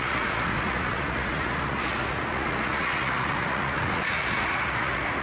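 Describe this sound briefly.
Ice-rink noise during a youth hockey game: a steady wash of sound with a few brighter scrapes of skates on the ice.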